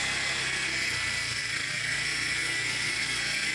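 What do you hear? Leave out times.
Arctic Cat ATV engine running steadily under way across sand, heard close from the handlebars.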